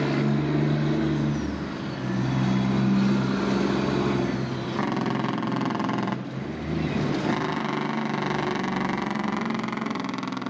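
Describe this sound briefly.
1999 Peterbilt 379 semi tractor's diesel engine pulling two hopper trailers past, working up through the gears: the engine note breaks off briefly at each shift and climbs in pitch again.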